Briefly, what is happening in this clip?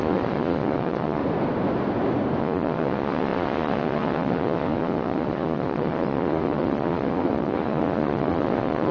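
Steady rush of water pouring from a dam's spillway, an even, unbroken noise.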